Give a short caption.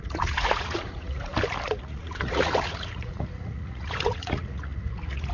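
A hooked fish splashing and thrashing at the surface beside a kayak: a string of short, uneven splashes.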